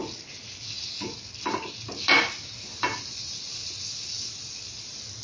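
Chickpea-flour fritters frying in the oil-filled cavities of a cavity pan with a faint, steady sizzle. A utensil knocks and scrapes against the pan five times, the loudest knock about two seconds in.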